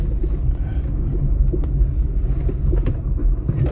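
A car driving on a street of concrete paving blocks, heard from inside the cabin: a steady low rumble of engine and tyres on the paving.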